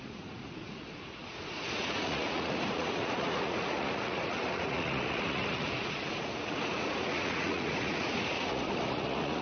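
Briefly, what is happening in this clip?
Sea waves washing in.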